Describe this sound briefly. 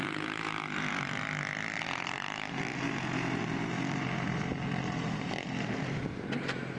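Several small dirt bike engines running around a motocross track, their pitch rising and falling as the riders open and close the throttle.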